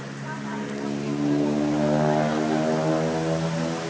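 An engine running close by at a steady pitch, growing louder over the first second and a half and then holding loud.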